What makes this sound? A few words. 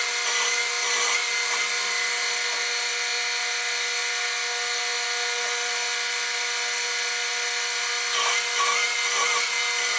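drill press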